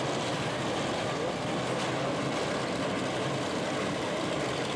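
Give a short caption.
Dirt-track stock car engines running steadily at low speed under caution, a continuous loud drone from the field circling the track.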